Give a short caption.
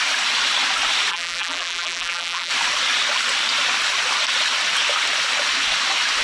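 Stream water running steadily, with a few faint clicks.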